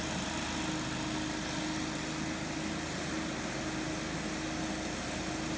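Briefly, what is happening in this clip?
Hurricane X3 stand-on leaf blower running steadily with a constant engine note, its fan blast driving wet leaves across the ground.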